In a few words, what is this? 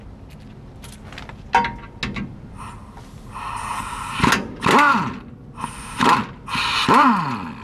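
impact wrench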